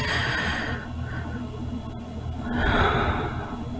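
A woman's slow, soft breathing close to the microphone, as in sleep: a faint breath just after a small click at the start, then a longer, stronger breath about three seconds in.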